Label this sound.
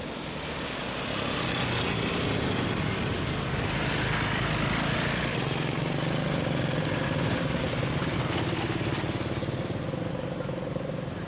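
diesel locomotive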